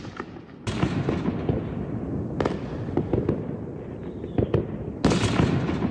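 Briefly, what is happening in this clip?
Fireworks going off.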